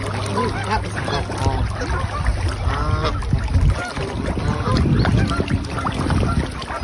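Canada geese honking, many short calls overlapping one another, over a low steady rumble.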